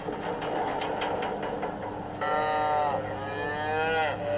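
Newborn Holstein calf bawling: one drawn-out call starting about halfway through, falling and then rising in pitch, over a steady low engine hum. A run of clattering knocks comes before it.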